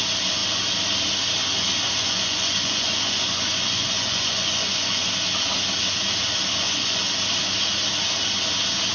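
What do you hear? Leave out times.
Bendix 7128 washing machine running mid-programme, giving a steady hiss over a low hum.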